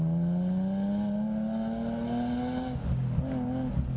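BMW M Roadster's S50B32 straight-six accelerating hard, its pitch climbing steadily for about three seconds as the revs rise. Then it breaks off briefly with a couple of knocks and runs on at a lower pitch.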